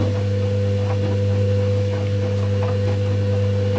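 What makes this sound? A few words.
dog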